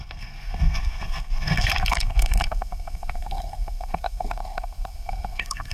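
Water splashing and gurgling around an action camera dunked under the lake surface beside a canoe, heard muffled through the waterproof housing: low rumbling with many small clicks, the heaviest splashing about one and a half seconds in.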